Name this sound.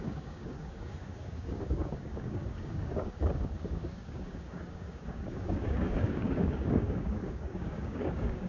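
wind noise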